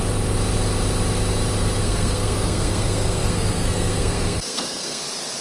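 An engine running steadily at idle with a low rumble, cutting off abruptly about four and a half seconds in.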